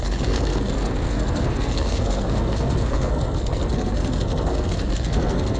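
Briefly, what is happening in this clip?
Steady wind rumble on a handlebar-mounted action camera's microphone, mixed with the road noise of an electric scooter being ridden.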